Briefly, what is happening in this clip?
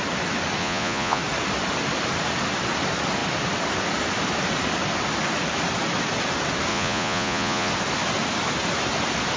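Fast creek water rushing over rocks in whitewater rapids, a loud steady rush.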